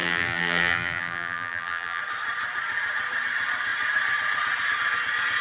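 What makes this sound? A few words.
motorcycle engine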